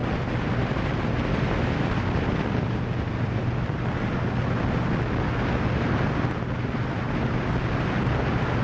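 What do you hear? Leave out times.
Wind rushing over the action camera's microphone at highway speed, over the steady low drone of a Harley-Davidson Softail's V-twin engine running at cruising speed. The sound is constant throughout, with no gear changes or revving.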